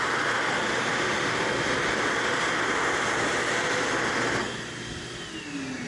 Sound effects > Objects / House appliances
MACHAppl-Samsung Galaxy Smartphone, CU Xlerator Excel Dryer, Dry Off Hands Nicholas Judy TDC
An Xlerator excel dryer drying off hands. Recorded at Target.
wind, Phone-recording, hands, fan, hand-dryer, dry-off